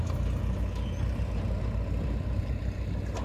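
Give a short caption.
JCB backhoe loader's diesel engine running steadily as it digs, with the tractors' diesel engines idling alongside.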